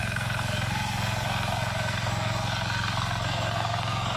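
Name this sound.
walk-behind tractor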